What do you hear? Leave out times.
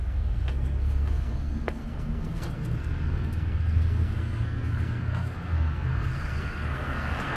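City street traffic: a steady low rumble.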